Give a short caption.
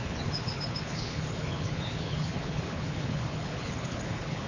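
Steady low ambient rumble.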